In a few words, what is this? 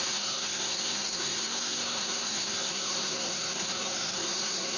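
welding arc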